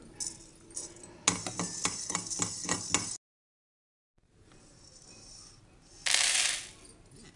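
Peppercorns and other whole spices rattling and clicking in a dry iron kadai as they are dry-roasted, a quick run of clicks about five a second. The sound cuts out dead for about a second midway, and a short hiss comes near the end.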